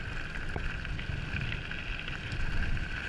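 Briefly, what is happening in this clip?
Mountain bike rolling fast along a lane, heard from a rider-mounted action camera: wind buffeting the microphone in gusts, tyre and drivetrain noise with a steady high buzz, and scattered rattling clicks as the bike goes over bumps.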